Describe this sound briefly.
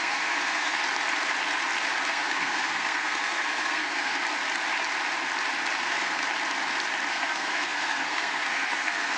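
A large audience applauding steadily, a long unbroken ovation of many hands clapping.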